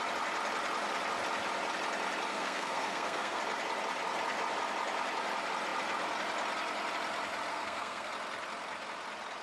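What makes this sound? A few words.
truck engine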